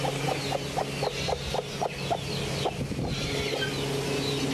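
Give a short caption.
Many small birds chirping constantly.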